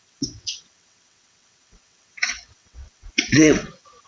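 A few faint, short clicks in a quiet room: two close together about half a second in and another about two and a half seconds in.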